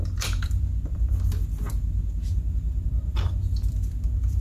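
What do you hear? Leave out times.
Paper and stationery handled up close: scattered short rustles and taps.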